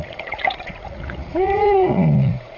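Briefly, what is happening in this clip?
A swimmer's voice making two long hooting calls underwater, heard muffled.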